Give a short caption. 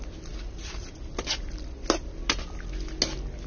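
Metal spoon stirring chicken feet in thick adobo sauce in an aluminium wok, with irregular clinks and scrapes of the spoon against the pan.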